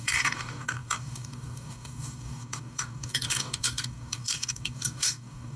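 Metal clicks and scrapes of a Thunderbird butane insert being pushed into a Zippo 1935 replica's chrome case and the lid being worked: a short scrape near the start, then a run of sharp clicks, loudest about four and a half and five seconds in. The insert is jamming in the case and keeps the lid from closing properly.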